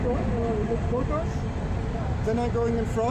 Soundscapes > Urban
Tagebau Welzow-Süd
In a barren land, an excavator rumbles and roars with its mechanical feast.
Field-recordinig, Hum